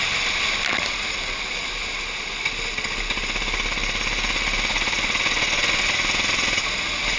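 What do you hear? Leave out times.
Go-kart engine running at racing speed on the onboard camera, its sound rising and falling with the throttle through the corners, under a steady hiss of water spray from the tyres on the wet track.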